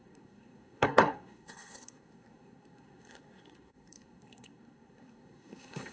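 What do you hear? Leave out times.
Kitchen handling sounds of a soy sauce bottle and a plastic measuring cup on a stainless-steel counter.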